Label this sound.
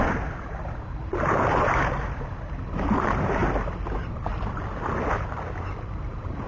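sea water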